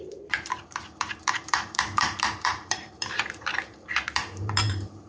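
A metal spoon stirring a thin flour batter in a glass bowl, clinking against the glass about four times a second, then stopping about five seconds in.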